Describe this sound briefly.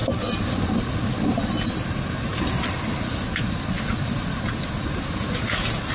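Insects trilling steadily on one high thin note, with a few faint knocks and rustles.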